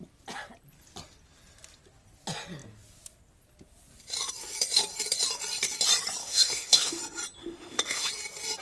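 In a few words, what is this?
spatula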